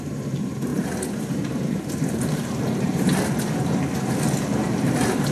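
Beko DFS 26010 W dishwasher running its wash with the door shut: the pump drives water through the spray arms in a steady rush that grows gradually louder. It is running empty, so with nothing to take the force of the strong spray it is a little noisier.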